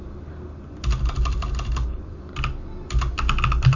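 Typing on a computer keyboard: quick runs of keystroke clicks starting about a second in, with a short pause just past the middle.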